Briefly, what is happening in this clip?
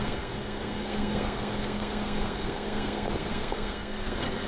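A flat spade scraping and chopping into soil in quick, regular strokes.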